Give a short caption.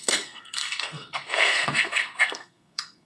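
Boiled crawfish being eaten close to the microphone: shells cracking, the heads sucked, and chewing, heard as an irregular string of sharp clicks and wet smacks.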